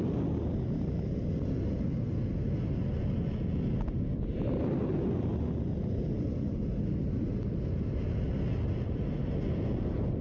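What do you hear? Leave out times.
Missiles launching in succession from a warship's deck, a loud continuous rumble with rushing wind and water from the ship under way.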